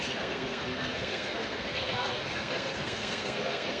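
Busy shop background: indistinct voices over a steady rumbling din.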